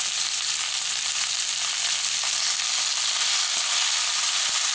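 Steak frying in a nonstick pan with diced tomato and jalapeño: a steady, even sizzle.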